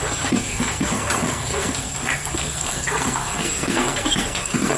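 A sow and her newborn piglets in a farrowing crate: scattered short grunts and knocks, several in the first second and a few more near the end.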